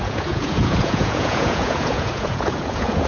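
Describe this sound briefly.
Small waves lapping and washing onto a sandy shore, a steady wash of surf in shallow water.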